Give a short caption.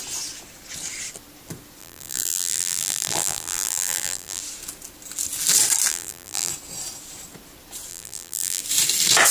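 Kitchen food-preparation noises.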